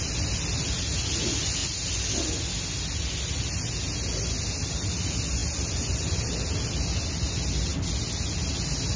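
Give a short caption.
Steady hiss of compressed air from a gravity-feed paint spray gun spraying a car panel, over the constant rush of the spray booth's air.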